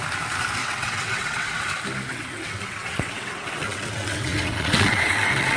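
Motorized Trackmaster Percy toy train's small battery motor running with a steady whir, which grows a little louder about four and a half seconds in.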